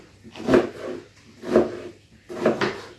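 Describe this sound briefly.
Kitchen knife chopping raw potato on a wooden cutting board.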